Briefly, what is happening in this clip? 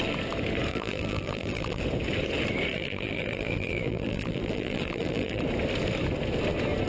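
Hardtail downhill mountain bike ridden fast over gravel and dirt: a steady rumble of tyres on loose ground, with constant rattling and knocking from the bike over the bumps.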